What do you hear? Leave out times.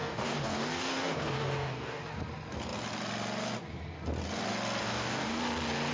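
Monster truck engine revving hard and dropping back again and again during a freestyle run.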